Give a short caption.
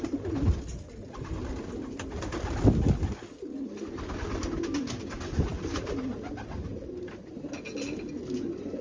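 A flock of domestic pigeons cooing continuously, many calls overlapping into one steady low chorus. A few thumps break in.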